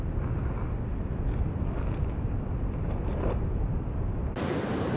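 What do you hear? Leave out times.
Steady rushing of creek water, an even noise with no pauses.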